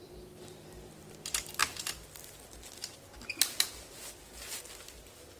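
Ratchet strap being cranked tight under load, its ratchet mechanism clicking in a few short groups of sharp clicks about one and a half, three and a half and four and a half seconds in.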